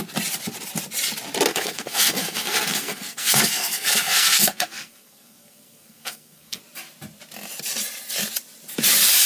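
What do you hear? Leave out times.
Foam packing end caps and cardboard box rubbing and scraping against each other as an iMac is worked out of its shipping box.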